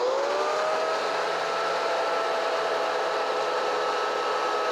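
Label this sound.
angle grinder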